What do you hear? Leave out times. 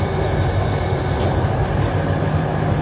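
Vario LF2R.E low-floor tram running on rails: a steady low rumble of wheels on track that grows slowly louder.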